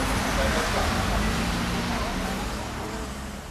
Tokyo, Sotokanda - toast place
customers waiting for their orders in front of the place. every once in a while a waitress walks out of the place and shouts out the order number. sounds of the grills in the background coming from inside of the fast food joint. one of the main streets. motorcycle roar inevitable.